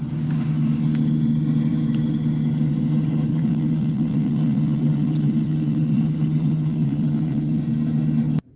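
A small high-wing training plane's engine and propeller drone steadily in the cabin during flight, played back through a television. It cuts off suddenly just before the end.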